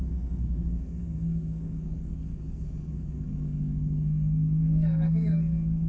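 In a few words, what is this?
car engine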